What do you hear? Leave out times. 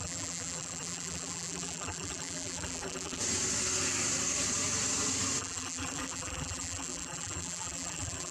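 Steady outdoor background rumble, like distant road traffic, with a thin, high, steady whine over it.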